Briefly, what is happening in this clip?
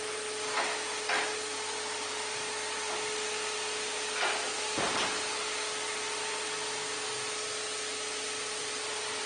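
HVLP paint spray gun and its air supply running steadily: a constant hiss over an even whine.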